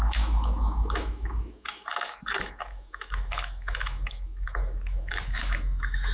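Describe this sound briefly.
Handling noise from a handheld camera being moved about.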